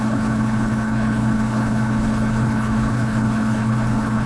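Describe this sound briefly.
A steady electrical hum with a stack of overtones and a faint hiss, unchanging throughout.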